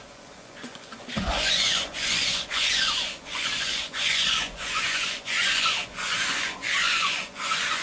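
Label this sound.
rubbing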